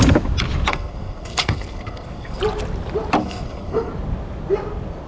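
Handling noises on a plastic sit-on-top kayak: a loud rustling swell at the start, then scattered sharp knocks and clicks on the hull, with a few short faint squeaks.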